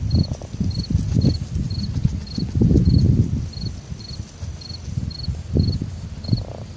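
An insect chirping steadily, about two short high chirps a second, over irregular low rustling and buffeting close to the microphone, loudest a little past the middle.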